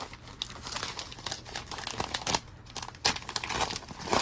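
Packaging of craft embroidery kits crinkling and rustling as it is handled, in irregular crackles with a few louder snaps in the second half.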